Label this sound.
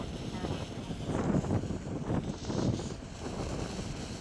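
wind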